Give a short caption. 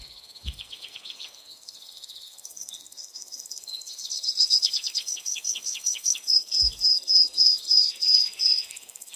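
Birds singing outdoors, with loud runs of quick, repeated downward-slurred chirps, over a steady high insect buzz.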